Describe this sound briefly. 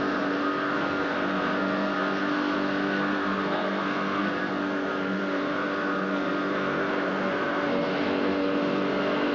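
Motorboat engine running in a steady drone.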